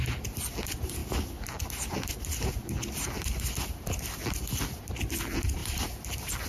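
Knitting needles working a run of purl stitches: faint, irregular clicks and rubbing of the needles and yarn.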